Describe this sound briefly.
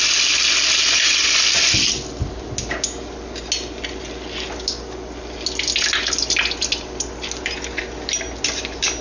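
Kitchen tap running into a glass bowl of raw chicken pieces in a stainless steel sink.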